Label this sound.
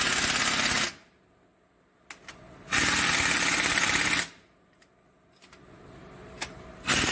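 impact wrench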